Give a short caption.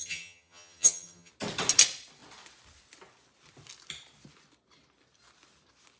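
Spoon and fork clinking and scraping against a plate while eating, with chewing.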